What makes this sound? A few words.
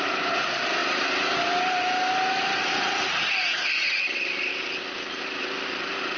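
go-kart engine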